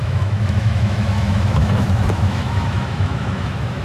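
Spider amusement ride's machinery running with a steady low hum, with a few faint clicks on top.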